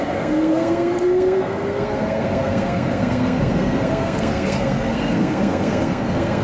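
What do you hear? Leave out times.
Jubilee line tube train, 1996 stock, pulling away.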